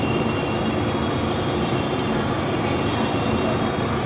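Steady background noise, even in level, with no distinct knocks, taps or scrapes standing out.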